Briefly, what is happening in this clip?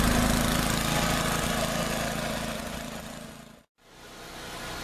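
1989 Toro 824 snowblower's Tecumseh HM80 single-cylinder engine running steadily while clearing snow.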